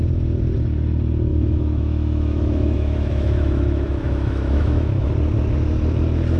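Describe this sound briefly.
Suzuki DR-Z125L dirt bike's single-cylinder four-stroke engine being ridden, its pitch rising and falling with the throttle throughout.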